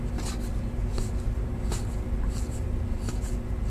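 Trading cards being flicked through one by one: soft, brief scrapes of card stock sliding off the stack, about two or three a second.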